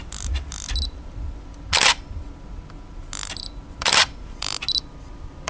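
A series of short, sharp clicks, the three loudest about two seconds apart, with fainter clicks between them over a faint low rumble.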